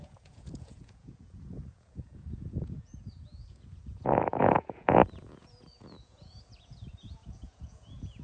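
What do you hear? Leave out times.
Birds chirping repeatedly over an uneven low rumble of wind on the microphone.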